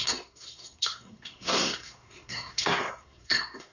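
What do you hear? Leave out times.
Metal chopsticks and spoons clinking and scraping against bowls and pots during a meal, in short irregular clicks, with a few brief wet eating noises in between.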